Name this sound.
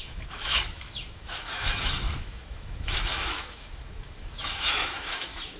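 rake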